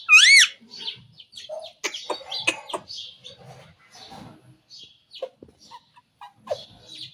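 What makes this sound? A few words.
parakeet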